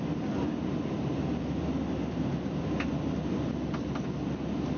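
Steady cabin noise inside an Airbus A319 airliner in flight shortly after take-off: the low, even rush of its engines and airflow. A couple of faint clicks sound about three and four seconds in.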